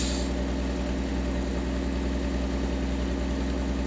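1949 White WB-20 tow truck's carbureted gasoline engine idling steadily. A brief hiss of air cuts off about half a second in.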